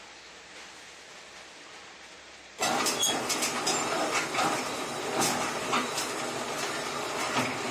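Motor-driven steel wire straightener starting to run about three seconds in, after a faint steady hiss. It makes a loud, continuous clatter with many sharp clicks as the wire is fed through its rollers.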